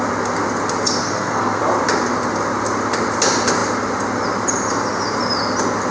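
A few sharp metallic clicks and knocks as bolts and hand tools work on an aluminum jack plate being bolted to a jon boat's transom, with a louder knock near the end, over a steady background hum.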